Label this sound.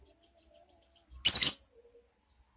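lovebird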